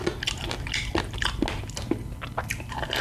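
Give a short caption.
A person chewing and crunching quail meat and its small, soft bones close to the microphone, with irregular crunches and bites throughout.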